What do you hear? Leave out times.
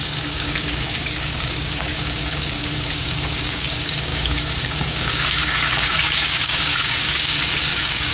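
Floured chicken pieces deep-frying in hot peanut oil in a stainless steel pot.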